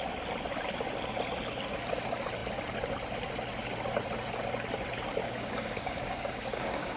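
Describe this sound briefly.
Small stream running steadily, a continuous wash of flowing water.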